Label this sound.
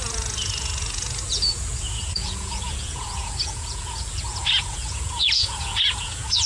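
bird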